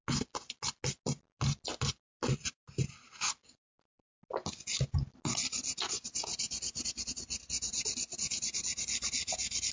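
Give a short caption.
Close-up mouth sounds of chewing a mouthful of dry cornstarch powder: rapid, squeaky, crackling crunches.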